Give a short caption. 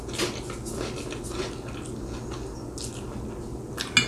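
Close-miked eating.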